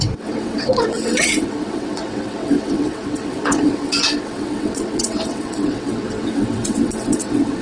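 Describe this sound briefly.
Hot ghee sizzling and crackling in a pressure cooker.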